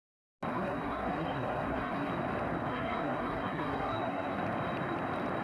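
Boeing 747-200's four jet engines running as the airliner taxis on a wet runway: a steady rushing noise with a thin, steady high tone above it. It starts abruptly just under half a second in.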